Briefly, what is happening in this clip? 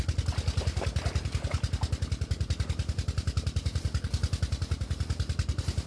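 Single-cylinder diesel tube-well pump engine running steadily with a fast, even chugging.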